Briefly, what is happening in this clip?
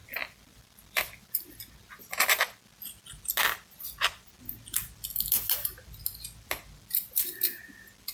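Plastic clicks from a 3D-printed mechanical counter being handled and turned: scattered single clicks.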